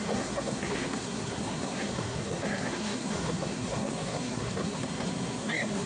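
One-week-old Maltese puppies nursing: faint clicks and shuffling as they suckle, with a few brief high squeaks, the clearest near the end.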